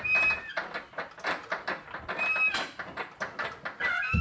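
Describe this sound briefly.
Hydraulic floor jack being pumped to lift the rear subframe and drive unit.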